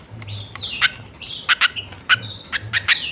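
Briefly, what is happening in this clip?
Caged canaries chirping.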